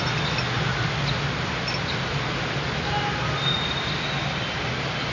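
Steady low background rumble with an even hiss over it, at an unchanging level.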